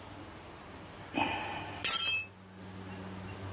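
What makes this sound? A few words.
carburetor parts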